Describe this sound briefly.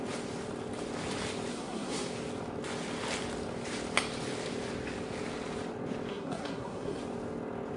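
Plastic parts of a Tefal garment steamer being handled and fitted together: rustling and light clicks.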